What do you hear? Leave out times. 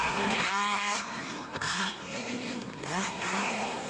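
Several 1/5-scale RC trucks' small two-stroke petrol engines racing, their buzzing pitch rising and falling again and again as they rev through the corners and jumps of a dirt track, the engines overlapping.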